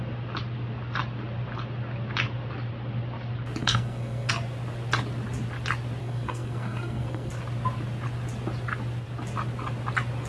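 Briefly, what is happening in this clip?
Close-up chewing of longganisa sausage and fried rice.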